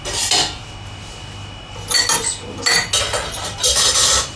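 Metal cutlery and dishes clinking and clattering in four short bursts, as a serving spoon is fetched and handled.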